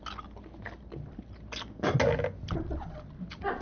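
Close-miked chewing of soft, taffy-like Hi-Chew candy: scattered wet mouth clicks and smacks, with a brief vocal sound about two seconds in.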